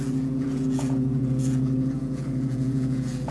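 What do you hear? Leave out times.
A steady low hum of several held tones, with a few faint short scrapes.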